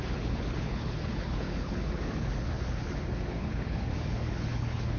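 Steady low rumble of engines and road traffic.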